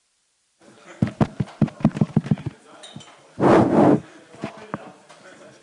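Handling noise on a live microphone just switched on: a quick run of about ten knocks, then a loud rustle or rub on the capsule, then a few faint clicks.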